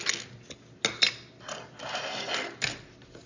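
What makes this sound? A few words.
Lego pieces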